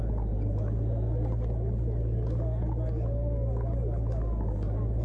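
Scattered sharp pops of pickleball paddles hitting the plastic ball, from several games at once, over the murmur of distant players' voices and a steady low rumble.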